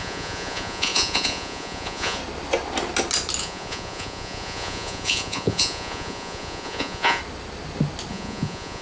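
Scattered light clinks and taps of painting tools being handled, a few with a brief ring; the loudest comes about three-quarters of the way through.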